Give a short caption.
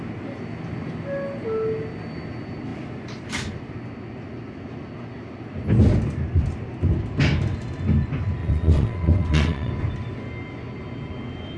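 NYC Subway 7 train pulling out of an elevated station and picking up speed, heard from inside the car. A steady low rumble.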